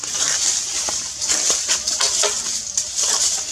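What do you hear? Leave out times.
Forest ambience: a steady high hiss with scattered short clicks and crackles of leaves and twigs.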